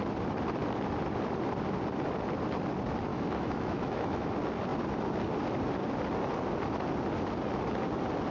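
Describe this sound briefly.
Steady road and wind noise of a car driving at speed, an even rush with no changes.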